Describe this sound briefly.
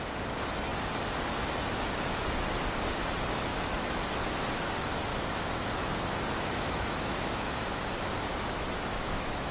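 Steady, even hiss of background noise.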